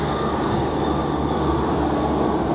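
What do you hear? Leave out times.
Class 158 diesel multiple unit pulling away, its underfloor diesel engines running under power with a high whine that slides slowly lower.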